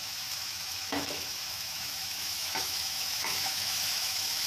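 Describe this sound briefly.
Sliced onions and chopped tomatoes frying in oil and butter in a kadai, a steady sizzle. Scattered sharp knocks and scrapes come as the tomatoes go in and the wooden spatula stirs them through.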